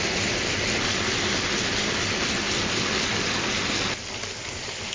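Seasoned stock bubbling steadily in a wok, simmering over a medium-low flame as a braise; the sound steps down a little about four seconds in.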